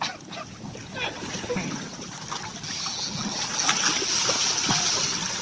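Sea water sloshing and splashing at the side of a boat, with wind hiss on the microphone. There are a few light knocks near the start, and the water noise grows louder over the next couple of seconds.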